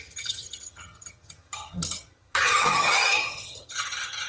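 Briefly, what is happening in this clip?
Steel ladle scraping and knocking against the inside of an aluminium pressure cooker while stirring freshly boiled split peas (matar dal), in three short bursts.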